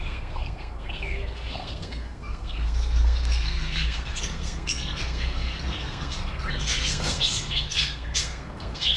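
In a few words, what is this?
budgie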